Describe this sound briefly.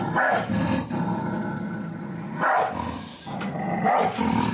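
A dog growling steadily, broken by several short, louder barks.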